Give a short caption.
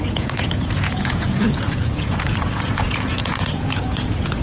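Several cats crunching dry kibble from a metal tray: a steady run of small crisp crunches and clicks.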